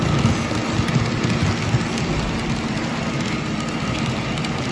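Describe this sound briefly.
N-scale model freight train running on sectional track.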